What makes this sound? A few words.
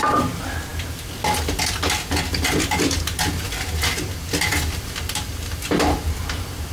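fireplace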